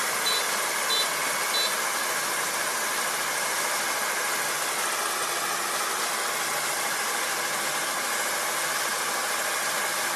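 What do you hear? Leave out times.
Rice combine harvester's diesel engine running while its unloading auger discharges grain into a truck.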